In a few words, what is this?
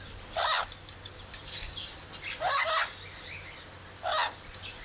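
parrot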